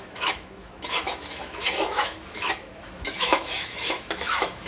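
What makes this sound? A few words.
spatula scraping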